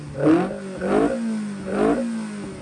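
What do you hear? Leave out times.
Freshly built 1200 four-cylinder race engine on twin 45mm Dellorto carburettors, running off load on the dyno.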